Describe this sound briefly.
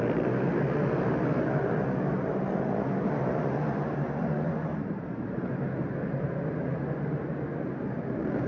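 Pack of racing karts running flat out on an indoor dirt oval, many small engines sounding together at once.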